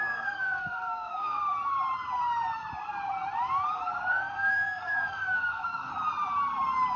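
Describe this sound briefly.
Emergency-vehicle siren wailing.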